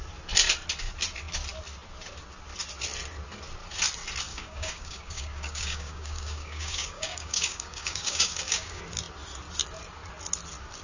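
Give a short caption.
Aluminium foil wrapper being peeled off a mini chocolate egg by fingers in cotton gloves: quiet, irregular crinkles and small tearing crackles.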